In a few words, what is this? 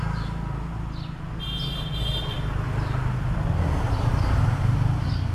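vehicle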